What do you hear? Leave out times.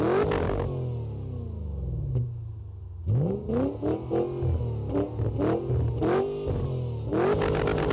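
Volvo XC90's Yamaha-built 4.4 V8 revved at standstill through its lightly modified stainless-steel exhaust.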